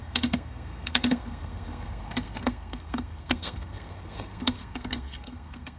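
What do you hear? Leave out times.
Irregular small metallic clicks and taps of a hand tool and fingers working at the cover of a Massey Ferguson tractor's power steering filter housing.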